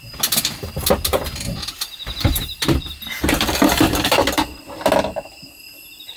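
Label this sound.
handling noise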